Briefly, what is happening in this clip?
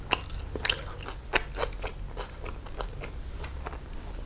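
Close-miked chewing of pizza with a crisp crust.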